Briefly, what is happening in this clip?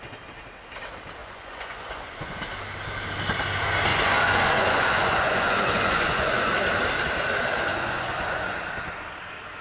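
Train running on the rails. It starts as a steady hum.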